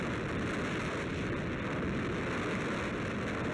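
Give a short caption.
Steady rush of wind buffeting the microphone of a camera riding along a paved road.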